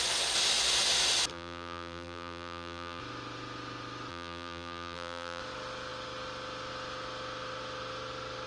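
Belt grinder grinding a piece of metal, a loud, even grinding noise that cuts off about a second in. After that a quieter steady machine hum runs on.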